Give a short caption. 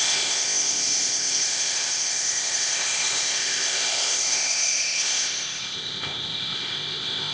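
Table saw running and ripping boards into narrow cabinet rails, the blade cutting steadily through the wood.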